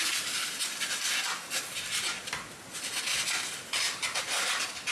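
Styrofoam helmet liner rubbing and scraping against the inside of a helmet shell as it is worked into place, in short irregular scrapes.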